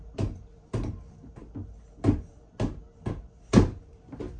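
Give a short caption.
Punches landing on a FITVEN freestanding reflex punching ball, mounted on a springy pole.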